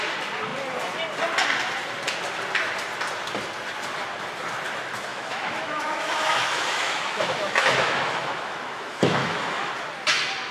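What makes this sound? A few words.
buzzer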